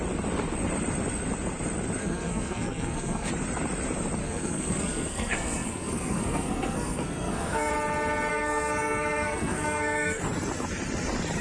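Train in motion, with steady rumble and wind noise. About two-thirds of the way in the horn sounds twice: a long blast of nearly two seconds, then a short one.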